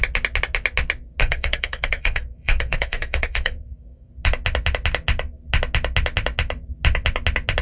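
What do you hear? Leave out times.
Typing on a Womier SK75 mechanical keyboard fitted with Womier POM linear switches and DS PBT Cherry-profile keycaps. Rapid keystrokes come in runs broken by brief pauses.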